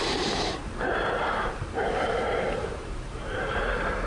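A man breathing audibly close to the microphone: several soft breaths in and out.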